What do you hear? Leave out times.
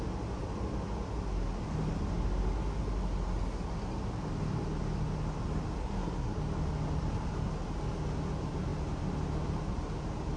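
City transit bus running: a steady drone of engine and road noise, the engine note swelling and easing now and then.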